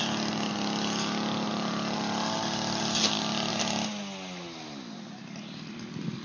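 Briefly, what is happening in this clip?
An engine running at a steady speed, with scattered knocks.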